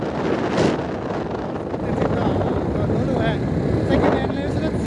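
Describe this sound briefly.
Wind buffeting the microphone of a phone carried on a moving scooter, over the scooter's running and road noise.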